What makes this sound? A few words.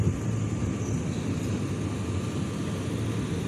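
background noise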